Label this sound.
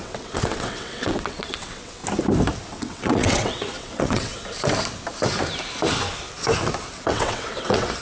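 footsteps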